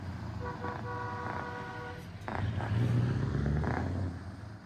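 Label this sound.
truck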